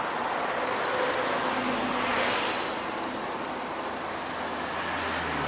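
Road traffic passing on a wide multi-lane road. Near the end a vehicle goes by close, its low engine note falling in pitch.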